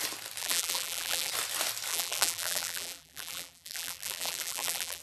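A small plastic packet crinkling and rustling as it is handled and opened to get the diamond painting tools out, with a short pause a bit past three seconds in.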